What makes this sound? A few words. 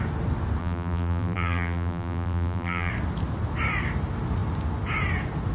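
crow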